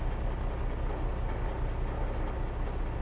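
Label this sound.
vehicle horn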